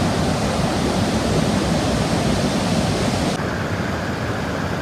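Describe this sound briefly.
Creek water rushing over rocky rapids below a waterfall, a steady rushing noise.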